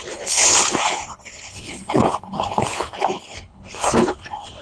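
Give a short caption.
Heavy paper sack of concrete mix being handled and opened: crinkling, rustling paper in irregular bursts.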